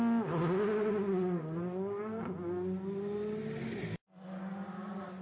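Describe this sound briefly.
Rally car engines at full effort, a series of clips. Cars accelerate through a hairpin with the revs rising and falling at each gear change.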